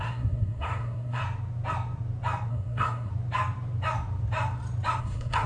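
A dog barking repeatedly, about two barks a second, over a steady low hum.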